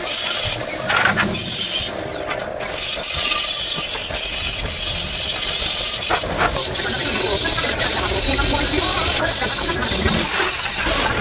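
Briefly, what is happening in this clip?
Angle grinder grinding square steel tubing: a loud, steady high hiss, broken by many short pauses after which the grinder's whine rises back up to speed.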